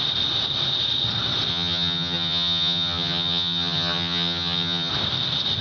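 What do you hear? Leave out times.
Seismic shake table running an earthquake test: a loud, steady mechanical rumble with a constant high-pitched whine, starting abruptly and holding unchanged.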